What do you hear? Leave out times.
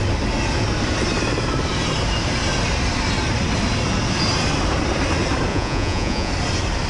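A double-stack container freight train rolling past close by, its wheels rumbling and rattling on the rails. After a cut, a deep steady engine hum from an approaching freight locomotive.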